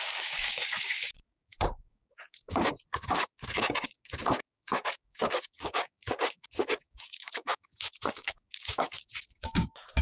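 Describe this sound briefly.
Raw potato being sliced thin on a handheld mandoline slicer.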